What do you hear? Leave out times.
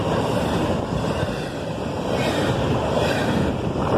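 Double-stack intermodal freight train passing at speed: a steady rumble and rattle of steel wheels on the rails and the well cars, with a regular clicking from the wheels.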